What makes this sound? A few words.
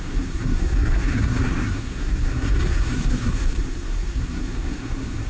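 fly reel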